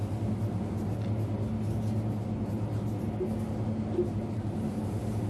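Steady low mechanical hum of a convenience store's background, with no sudden sounds.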